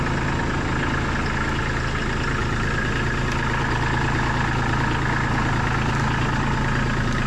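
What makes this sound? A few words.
tractor engine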